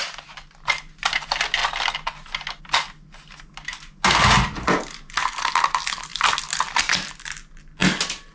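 Hard plastic toy guns clicking and clattering against each other as they are handled in a pile, with a heavier thump about four seconds in and another near the end.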